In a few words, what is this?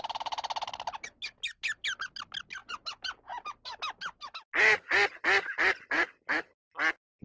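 squirrel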